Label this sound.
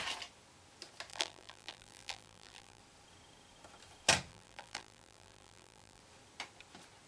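plastic packaging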